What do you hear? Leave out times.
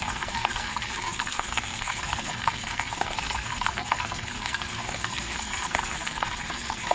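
Water flowing in a small rural irrigation channel, trickling and splashing steadily.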